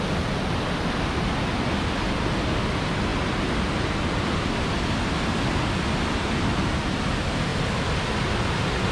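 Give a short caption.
Steady, loud rush of a large waterfall and its cascading creek, an even wash of water noise with no pauses.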